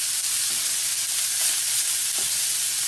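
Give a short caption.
Shrimp frying in hot oil in a small frying pan.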